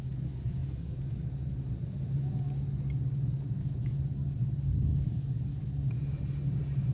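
Low, steady road rumble inside the cabin of a car being towed behind a tow truck with its own engine off. The tyres and the tow truck ahead make a drone that swells briefly about four and a half seconds in.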